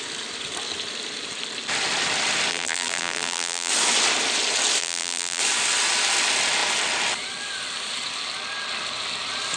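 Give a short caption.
Brinjals (eggplants) frying in a large pan of hot oil: a steady sizzling hiss that jumps in level a few times where the footage is cut.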